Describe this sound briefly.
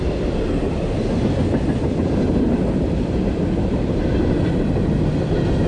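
Freight train rolling past close by.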